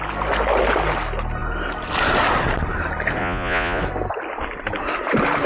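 A hooked drum thrashing at the water's surface, splashing in several bursts, with a sharp click near the middle.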